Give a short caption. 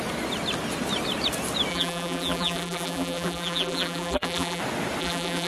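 Chicks peeping: short, high, falling peeps, many in pairs, over steady background noise.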